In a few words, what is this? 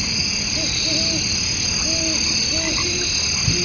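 frog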